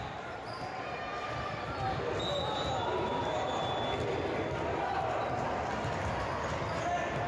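Busy indoor volleyball hall: a steady hubbub of players' and spectators' voices, volleyballs thudding off hands and the hardwood floor across several courts, and a few brief high squeaks.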